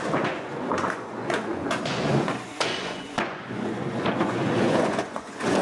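Skateboard wheels rolling over concrete and plywood, broken by repeated sharp clacks and knocks of the board, the loudest about three and a half seconds in.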